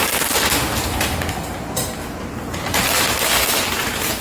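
Plastic bag rustling and crinkling in irregular handfuls as gloved hands dig in it for potting material.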